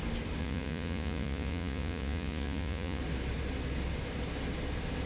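Steady low rumble of a moving road vehicle heard from inside the cabin, with a faint steady hum over it.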